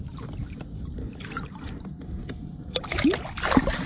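Water sloshing and splashing at the side of a fishing kayak as a released smoothound shark swims off at the surface, with wind rumble on the microphone. The splashing gets louder for about a second, roughly three seconds in.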